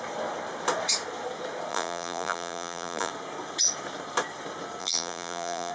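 Lovebirds in an aviary giving short, sharp chirps and clicks, about eight of them spaced irregularly, the loudest a little past the middle.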